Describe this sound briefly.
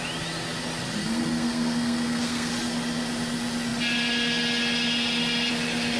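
Biesse Rover 35 CNC router machining a wooden door-frame strip.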